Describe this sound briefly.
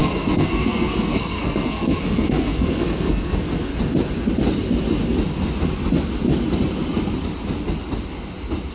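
Two coupled NAT (Z 50000 Francilien) electric multiple units passing at close range. The wheels click over rail joints above a low rumble, with a few high whines falling in pitch.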